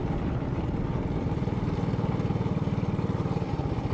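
Trailmaster Hurricane 200X mini bike's single-cylinder four-stroke engine running steadily under way, its firing pulses close and even.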